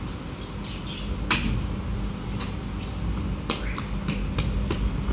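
Small children's footsteps slapping and tapping on a tiled floor, irregular and scattered, with one sharp smack about one and a half seconds in.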